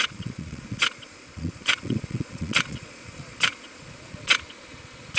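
Automat rain gun, an impact-type sprinkler, running: its swinging arm strikes with a sharp click about once a second, seven times, over a low irregular rumble from the spray.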